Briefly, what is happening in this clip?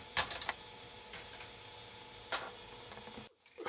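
K'nex ball machine running: red plastic balls roll along plastic track and knock and clatter through the K'nex elements, making many sharp clicks and rattles. A faint steady hum from the machine's motorised lifts runs under them.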